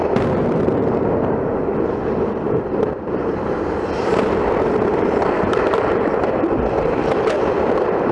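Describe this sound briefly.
Ice hockey game sounds from close to the net: a steady scraping rush of skates on ice, with frequent sharp clacks of sticks and puck.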